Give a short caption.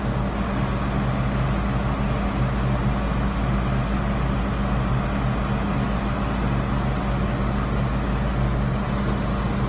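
A steady, unchanging low machine hum made of a few even tones, over a constant rushing rumble.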